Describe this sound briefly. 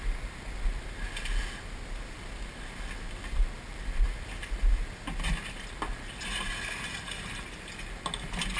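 Low rumble of wind and handling noise on an action camera's microphone as it is moved about, with a few stretches of higher hiss and some light knocks.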